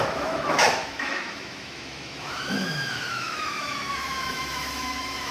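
A few knocks and clatter about half a second in. Then a machine's electric motor starts about two and a half seconds in, its whine climbing quickly and then sinking slowly in pitch as it keeps running.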